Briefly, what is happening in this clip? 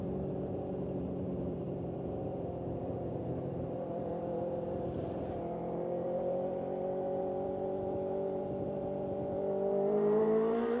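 BMW S1000RR's inline-four engine and exhaust heard from the rider's position on the moving bike.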